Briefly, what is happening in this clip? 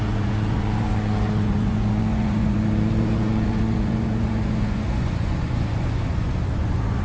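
Cabin sound of a 1979 Alfa Romeo Alfetta 2.0 cruising at motorway speed: a steady engine drone under tyre and road noise, its pitch drifting slightly as the speed changes. The car is running smoothly, without vibration, on newly fitted driveshaft couplings.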